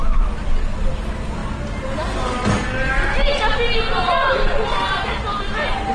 Rue du Stade, Piney, France - Récréation dans la cour du collège
C'est l'heure de la pause de l'après-midi au collège des Roises, les élèves sortent dans la cour.